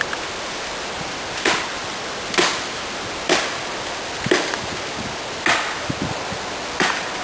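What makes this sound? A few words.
knocking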